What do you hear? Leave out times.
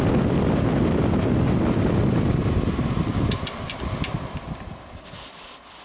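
A 1999 Whirlpool ACM052XJ0 5,000 BTU window air conditioner's blower running, with air rushing out of the vent.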